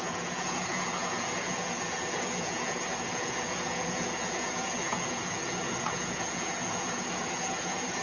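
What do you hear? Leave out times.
Vertical band saw running steadily while a wooden plank is fed along its blade and ripped, with a steady high whine over the machine noise.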